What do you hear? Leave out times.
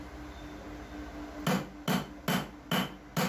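A Type-C charger on a tile floor being struck again and again by a hand-held object.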